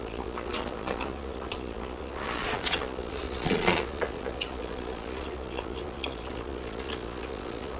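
A person chewing a big mouthful of pizza close to the microphone: faint chewing with a few louder mouth smacks, the loudest about three and a half seconds in.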